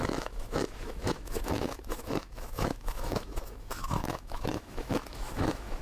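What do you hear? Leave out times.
Crushed ice being bitten and chewed close to the microphone: a dense run of crisp, crackling crunches.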